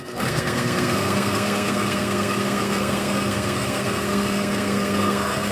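Blender switched on at its liquify setting, starting suddenly and then running steadily at high speed; the motor gets louder and settles into a steady hum about half a second in.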